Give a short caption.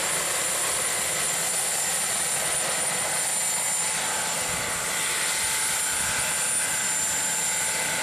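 Turbine engine of a radio-controlled scale Mil Mi-24D Hind helicopter running, a steady high whine over a loud rushing noise, with the rotors turning as the model hovers and manoeuvres low.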